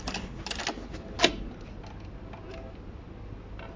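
Phillips screwdriver driving a screw into the plastic side cover of a MotorGuide Xi5 trolling motor head, with handling of the cover: a run of small clicks and knocks, the sharpest about one and a half seconds in, then quieter.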